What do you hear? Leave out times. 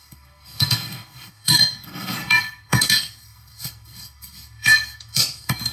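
A metal utensil stirring damp graham cracker crumbs and melted butter in a ceramic bowl, with irregular sharp clinks and taps against the bowl and soft scraping through the crumbs between them.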